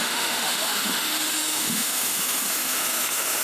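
Komatsu PC78US-11 compact hydraulic excavator's diesel engine running steadily while the machine works.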